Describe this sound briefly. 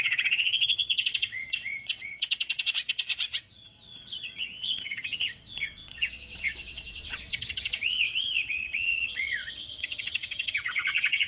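Greater green leafbird (cucak ijo) singing loudly, with long bursts of rapid trills, chatter and rising and falling whistles.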